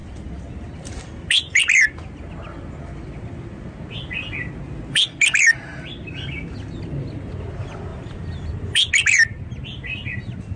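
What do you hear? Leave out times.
Red-whiskered bulbul singing.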